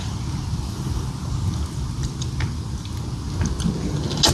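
A person chewing and biting grilled snakehead fish eaten by hand, with soft scattered mouth clicks and one sharp crunch near the end.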